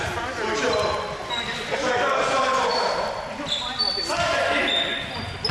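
Basketball game on a wooden gym court: a basketball bouncing, with sharp impacts about four seconds in and near the end, short high sneaker squeaks, and players' voices calling out.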